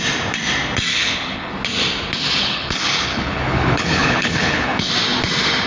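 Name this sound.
hammer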